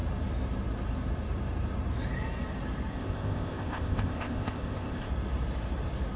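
Vehicle engine and drivetrain rumble heard from inside the cabin as it crawls slowly over a rough off-road track. A few faint ticks come about three and a half to four and a half seconds in.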